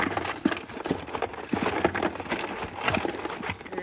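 Live mullet being emptied from a cast net into a plastic cooler: a quick, irregular run of knocks and slaps as the fish flop against the cooler and the net's lead weights clatter in.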